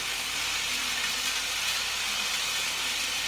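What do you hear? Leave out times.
Vibratory bowl feeder for hex bolts running: a steady low hum under a constant hiss of the bolts vibrating in the stainless steel bowl.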